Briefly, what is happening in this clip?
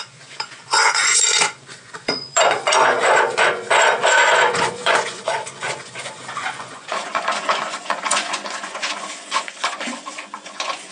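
Copper pipe and brass fittings being handled and pushed together.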